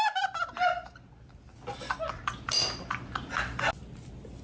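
A person's high laugh trailing off in the first second, then a few light clicks and clinks of utensils and dishes, one sharper than the rest near the middle.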